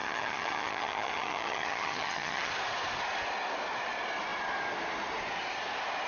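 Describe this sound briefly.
Container freight train's wagons rolling past at close range: a steady, loud noise of wheels on rails, with a faint high-pitched wheel squeal.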